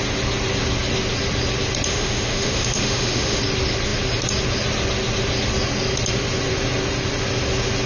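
A few sharp, separate computer mouse clicks, a second or two apart, over a steady low hum.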